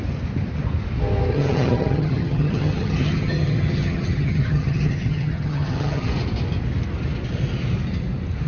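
Norfolk Southern intermodal freight train's double-stack well cars and flatcars rolling past on the rails, a steady low rumble of steel wheels on track. A brief tone lasting under a second sounds about a second in.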